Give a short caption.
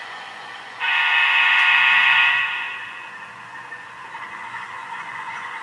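HO-scale model diesel locomotive's sound-decoder horn.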